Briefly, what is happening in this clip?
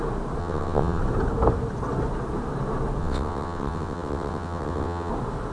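Freight train of covered hopper cars rolling across a road crossing, heard from inside a car: a steady low rumble of the cars passing.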